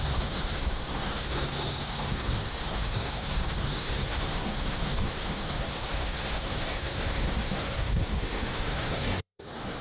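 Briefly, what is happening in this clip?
Floodwater rushing in a swollen, muddy river: a loud, steady rush.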